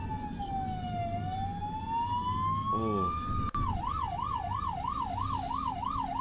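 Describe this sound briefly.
Ambulance siren heard from on board over engine and road noise.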